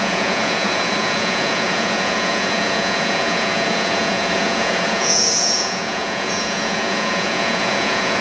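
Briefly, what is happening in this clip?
Machinery of a PVC pipe extrusion line running: a steady mechanical hum and hiss with several constant tones.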